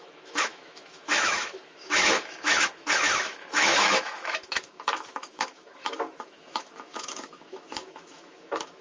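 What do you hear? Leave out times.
Scissors snipping and trimming cloth: a string of short sharp clicks.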